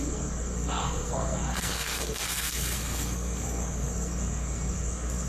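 Stacks of trading cards being handled on a table: a rustling, shuffling noise about 1.5 seconds in that lasts roughly a second and a half, with a smaller rustle just before. Under it runs a steady faint high-pitched whine and a low hum.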